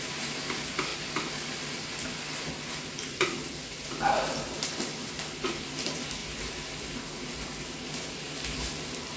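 Food sizzling faintly on a Korean barbecue grill, with scattered clicks and taps. There is a sharper click about three and a half seconds in, followed by a brief squeak.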